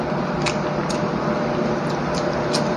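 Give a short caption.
Eating sounds: hand-mixing of rice and curry, chewing and a few sharp lip or mouth clicks, over a steady mechanical hum.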